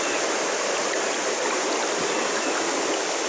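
Shallow creek water flowing, a steady rushing hiss.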